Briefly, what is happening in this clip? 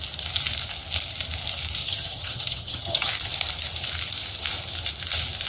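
Large bonfire of dry brush and branches burning: faint steady crackling and hissing with scattered sharp pops.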